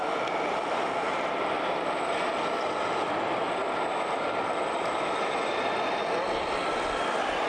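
Steady mechanical running noise from a 1/14-scale RC Liebherr 956 hydraulic excavator working its boom and bucket, with a faint steady whine over it.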